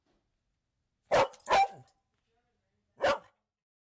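A dog barking: two quick barks about one and a half seconds in, then a single bark near the end.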